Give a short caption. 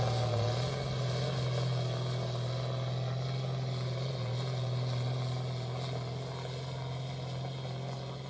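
Pulling tractor's diesel engine at full throttle under heavy load, dragging a weight-transfer sled down the track: a loud, steady engine note that slowly fades as the tractor moves away.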